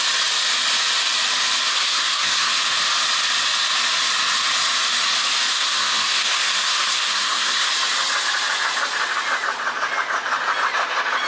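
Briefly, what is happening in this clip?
Steam hissing steadily from a standing NG/G16 Garratt narrow-gauge steam locomotive.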